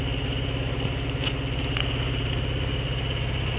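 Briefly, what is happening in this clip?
Wind buffeting the microphone.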